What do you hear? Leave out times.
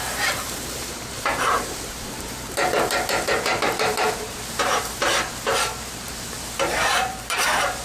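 Metal spatulas chopping and scraping scrambled eggs on the steel top of a Blackstone griddle, over the steady sizzle of the eggs frying on the hot plate.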